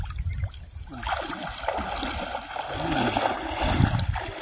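Shallow river water splashing and sloshing around the legs of someone wading and gathering up a cast net. The splashing comes in about a second in, over a low rumble.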